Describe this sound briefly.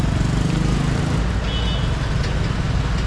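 An engine running with a low, steady rumble.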